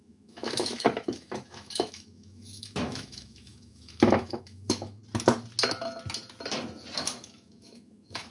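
Wiring harness and plastic plug connectors being handled and shifted around over a small engine in a metal tray: irregular clicks, knocks and rustling, the loudest knock about four seconds in.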